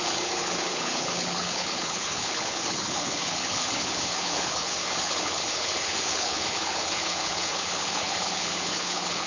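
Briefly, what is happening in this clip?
PDQ ProTouch Tandem automatic car wash running over a car: a loud, steady hiss of water spray and spinning cloth brushes over a low motor hum.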